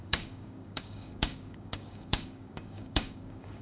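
Chalk striking and drawing across a chalkboard as grid lines are ruled: a series of sharp clicks, about two a second, some louder than others.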